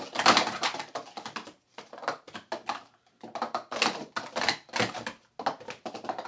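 Hard plastic sport stacking cups clattering as they are rapidly stacked up and collapsed down on a mat: quick bursts of clicking with brief breaks between sequences.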